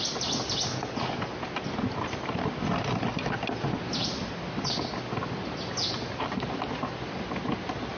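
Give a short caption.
Bulbul calls.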